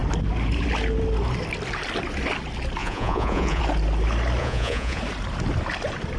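Water churning as a load of fish is released into a river, over a low steady motor hum, with occasional knocks.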